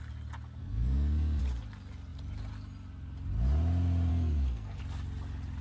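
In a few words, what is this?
pickup engine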